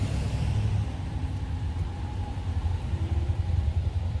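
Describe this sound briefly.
Road traffic on a town street: cars driving past over a constant low rumble.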